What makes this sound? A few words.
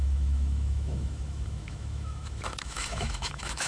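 car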